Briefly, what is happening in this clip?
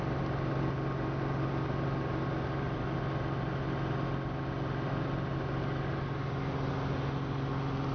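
Robinson R44 II helicopter's six-cylinder Lycoming engine and rotors, heard from inside the cabin as it takes off and climbs. A steady, loud drone with a strong low hum.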